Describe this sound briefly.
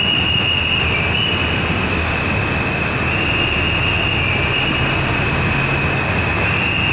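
Rail work vehicle running along the track.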